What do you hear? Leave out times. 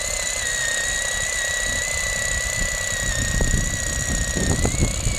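Cordless drill driving an aluminium snow auger into hard-packed glacier snow. The motor whines steadily, its pitch wavering and dipping as the load changes, over the rough crunch of the auger cutting.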